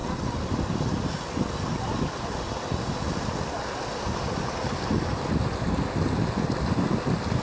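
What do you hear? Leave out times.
Steady rush of water tumbling over the rocks of a cascade fountain.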